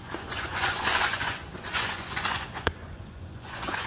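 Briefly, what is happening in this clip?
Thin plastic wrap crinkling and rustling as it is peeled off a cardboard model-kit box.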